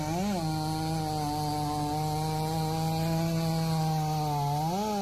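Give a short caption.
Two-stroke gas chainsaw cutting through a log at full throttle.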